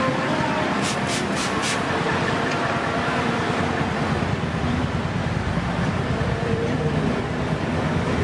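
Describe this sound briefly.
Busy street-market ambience: steady background chatter of voices and road traffic, with two short runs of quick clicks.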